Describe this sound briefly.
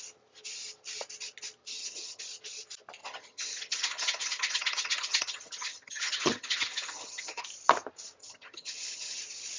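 An angle grinder with a wire cup brush running against the cast-iron lathe bed, its whine wavering in pitch under load.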